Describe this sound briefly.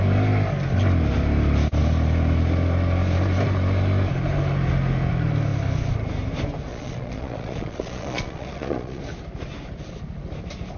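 Icebear Champion CT70-style minibike's small single-cylinder four-stroke engine, ridden over a rough dirt trail: revving up and easing off again and again as it runs through the gears, with knocks and rattles from the bike over the bumps.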